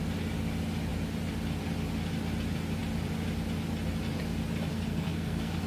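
A steady low mechanical hum made of several low pitches that hold level and unchanged.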